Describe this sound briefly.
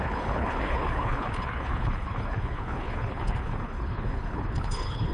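Steady rumble of wind buffeting the microphone and road noise from a vehicle moving along a street.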